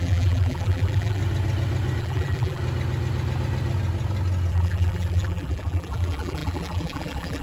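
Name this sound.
truck engine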